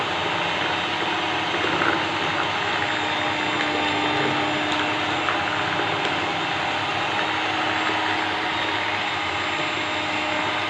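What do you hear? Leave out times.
Electric hand mixer running steadily at constant speed, its beaters whipping cream for ice cream.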